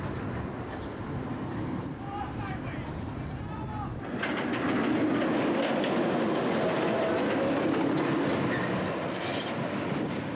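Rocky Mountain Construction hybrid roller coaster train running over its steel track on a wooden structure: a steady rumble of wheels on rail that grows louder about four and a half seconds in, with faint rider screams early on.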